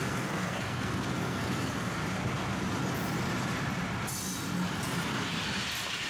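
Titumir Express passenger coaches passing close by: a loud, steady rush of wheels on rail, with a brief brighter hiss about four seconds in.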